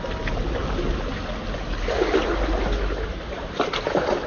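Seawater lapping and trickling among rocks at the water's edge, with a few short clicks or knocks near the end.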